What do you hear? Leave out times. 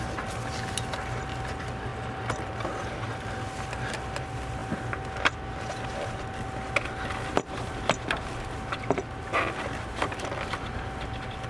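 Hands rubbing and clicking a braided rubber hose and its fitting as it is worked onto an intake-manifold barb fitting: scattered short clicks and rubs, a few sharper ones spread through. Under it runs a steady low hum with a thin steady tone.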